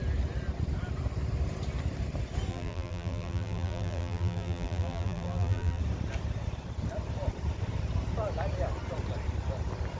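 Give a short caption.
Police motorcycles idling, a steady low rumble.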